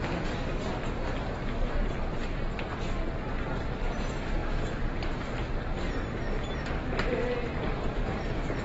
Taipei Station, Taiwan - soundwalk
From the station lobby, Then went to the station platform floor entrance, And from the crowd of passengers, Station broadcast messages, Binaural recordings, Sony PCM D50 + Soundman OKM II
Taipei City, Taiwan, 31 October 2013